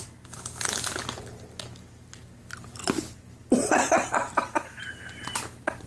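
A large dog biting and crunching a hard treat, with a quick run of sharp crunches starting about three and a half seconds in.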